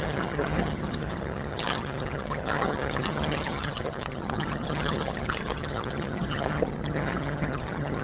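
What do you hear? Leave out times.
Choppy seawater sloshing and lapping right at the microphone, with wind on the microphone and frequent small splashes and knocks as a net is pulled through the water.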